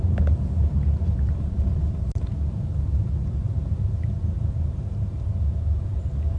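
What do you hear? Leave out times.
Steady low rumble of a car driving, heard from inside the cabin.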